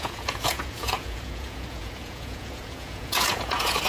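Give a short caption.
Frozen gyoza potstickers being set one by one into a hot pan of stir-fried vegetables.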